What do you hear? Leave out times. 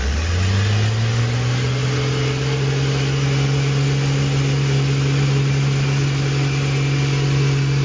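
Caterpillar 3116 turbo diesel of a homemade F-250 monster truck driving under load and getting louder as it nears.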